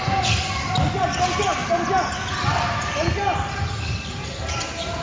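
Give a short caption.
A basketball bouncing on a hardwood court during live play, in a large echoing sports hall.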